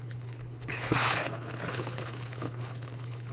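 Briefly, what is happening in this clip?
Crumbled reformed gym chalk crunching and grating as hands dig into it, lift it and squeeze it. The crunches come in four short bursts, the last a quick double, over a steady low hum.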